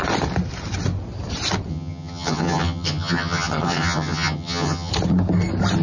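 Soft rustling and scattered light clicks of handling noise, as pages or cloth are moved, with a faint low hum coming in near the end.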